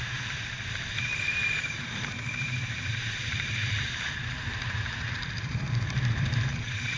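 Steady wind rushing over a helmet-mounted camera's microphone during a parachute descent under an open canopy, a low rumble with hiss and a faint whistle about a second in and again near the end.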